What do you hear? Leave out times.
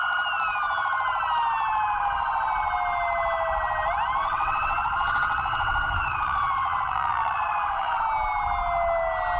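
Police car sirens.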